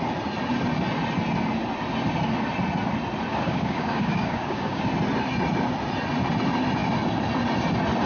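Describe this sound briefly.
Coaches of an Indian Railways superfast express passing at speed close by.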